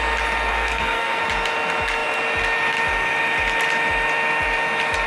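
Battery-powered toy vacuum cleaner running: a steady small-motor whine with a busy plastic rattling and clicking over it.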